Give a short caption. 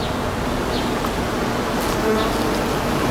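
Bees buzzing around blooming wisteria.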